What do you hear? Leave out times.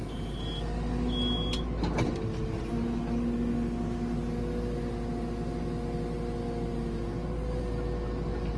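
JCB 4CX backhoe loader's diesel engine running under hydraulic load as the backhoe digs, heard from inside the cab, its note rising and falling with the work.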